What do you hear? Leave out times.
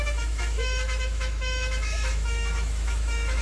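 Truck basuri horn playing a tune of short, rapidly changing notes over the steady low rumble of the truck's engine, heard from inside the cab.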